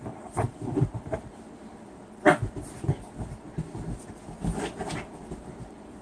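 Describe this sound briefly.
Boston terrier puppy digging at a blanket on a couch: irregular scrabbling and rustling of paws on fabric, mixed with the puppy's own small vocal noises.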